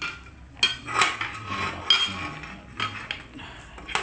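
Hinged iron kue semprong (egg roll) molds clanking and clinking as they are handled and opened, a run of sharp metal knocks with short ringing, loudest about two seconds in.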